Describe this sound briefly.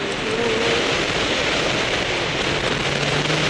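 Car launching hard from an autocross start line.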